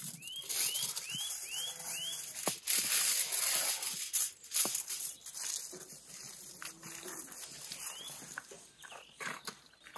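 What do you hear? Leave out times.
Light clinks and knocks of dishes and utensils handled on an outdoor table, with a bird giving runs of short chirps several times.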